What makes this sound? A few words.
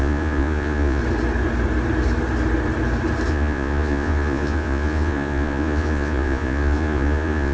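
straight razor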